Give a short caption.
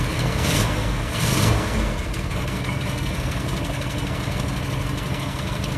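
1965 Ford F-250's 352 V8 idling while it warms up after a cold start.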